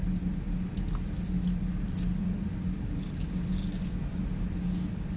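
Water dribbled from a small cup onto a mound of chipped ice and wet sediment, heard as scattered soft drips and wet trickles. A steady low hum runs underneath.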